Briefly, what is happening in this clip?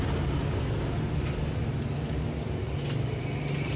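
Steady low rumble of a motor vehicle engine running, with a few faint clicks.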